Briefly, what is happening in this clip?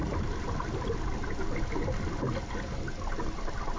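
Kayak paddling: a double-bladed paddle dipping and splashing in the water stroke after stroke, over a steady wash of water against the hull.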